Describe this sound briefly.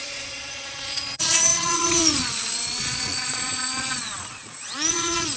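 Electric motor and propeller of a radio-controlled model running with a steady high whine that steps up and down in pitch as the throttle changes.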